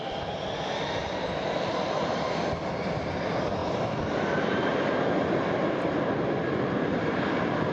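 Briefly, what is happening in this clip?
Airbus A320 jet engines at taxi power.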